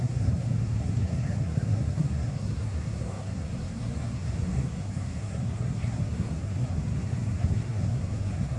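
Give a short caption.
A large metal Cyr wheel rolling and spinning on stone paving, a low rumble that swells and eases as the wheel speeds up and slows.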